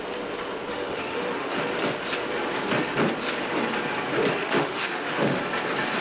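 Press shop noise fading in and growing louder: a steady machine din with irregular heavy clanks of mechanical power presses stamping, coming thicker from about one and a half seconds in.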